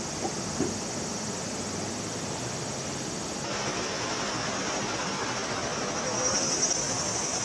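Insects chirring, a steady high-pitched drone that grows a little louder about six and a half seconds in, with a couple of faint ticks about half a second in.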